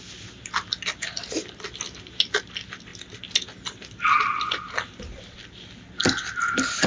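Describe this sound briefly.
Close-miked eating sounds: wet chewing and lip-smacking of rice and spicy curry, with sticky squelches as bare fingers press and gather curry-soaked rice on a wooden plate.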